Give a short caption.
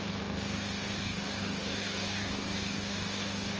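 Firework fountains and wheel drivers on a ground-level pyrotechnic front piece, burning with a continuous rushing hiss over a steady low drone.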